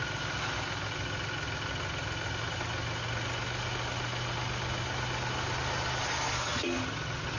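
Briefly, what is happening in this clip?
Ford Bronco Sport's 1.5 L three-cylinder engine idling steadily, freshly refilled with oil.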